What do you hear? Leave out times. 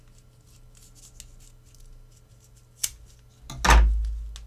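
Thin plastic shrink-wrap being picked at, cut with a folding knife and torn off a small accessory: soft crinkles, tearing and small clicks.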